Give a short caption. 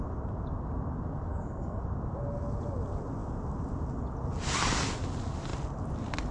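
Electric drive motor of an Old Town ePDL 132 pedal kayak humming low over a steady rumble.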